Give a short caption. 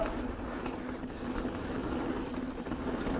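Mountain bike rolling down a packed-dirt flow trail.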